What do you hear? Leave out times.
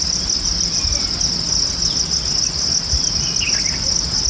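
Steady, high-pitched insect chorus: a continuous, finely pulsing buzz, with scattered short chirps over it.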